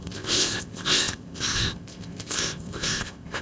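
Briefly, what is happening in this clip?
Kitchen knife chopping vegetables and herbs on a bamboo cutting board.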